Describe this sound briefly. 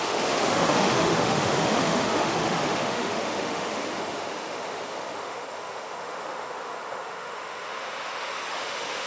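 Sea waves breaking and washing up on a beach.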